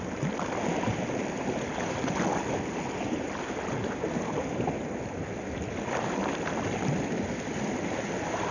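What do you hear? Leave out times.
Small sea waves washing and splashing over shore rocks: a steady rush of water that swells now and then as each wave breaks.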